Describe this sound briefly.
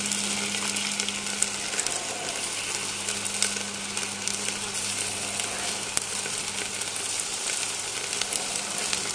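Beef ribs sizzling steadily on a hot grill over charcoal briquettes in a cast iron camp oven as barbecue sauce is brushed onto them, with fine crackling.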